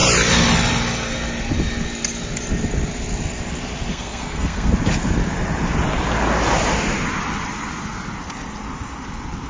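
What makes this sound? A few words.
vehicle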